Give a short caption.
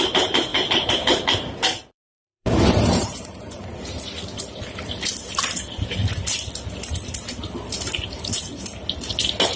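Egg frying in oil in an aluminium wok, sizzling under the quick scrape and clink of a metal spatula against the pan.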